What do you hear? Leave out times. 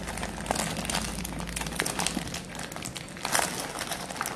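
Clear plastic packaging crinkling and crackling as it is handled to free a calculator.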